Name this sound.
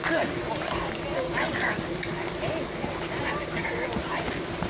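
insect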